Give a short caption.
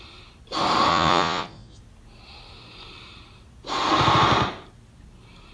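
A person blowing up a rubber balloon by mouth.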